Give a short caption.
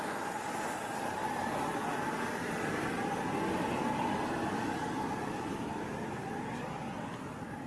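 KingTech K80E model jet turbine running on the ground in an RC Rafale: a high whine over a rushing exhaust.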